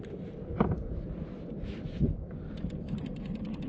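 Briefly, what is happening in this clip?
Low, steady rumble of wind and sea water around a fishing kayak.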